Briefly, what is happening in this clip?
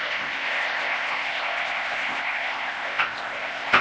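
Toy paddle boat driven by a small handheld-fan motor through pulleys, switched on a moment in: the motor whirs steadily while the paddle wheels churn the bath water and spray it around.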